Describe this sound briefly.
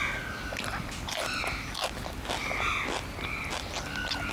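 A person eating at close range: crunchy bites and chewing, with sharp clicks of cutlery on a plate.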